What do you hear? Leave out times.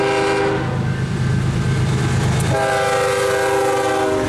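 Air horn of a BNSF GE ES44DC diesel locomotive leading a freight train, sounding two chord blasts for a level crossing.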